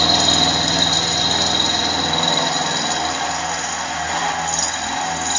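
Small milling machine running with an end mill cutting a slot into a round metal bar: a steady motor hum under a high whine and the grinding rasp of the cut. The cut grows harsher and hissier near the end.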